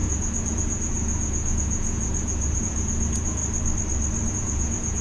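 A cricket chirring in a steady, high-pitched, rapid trill, over a faint low hum.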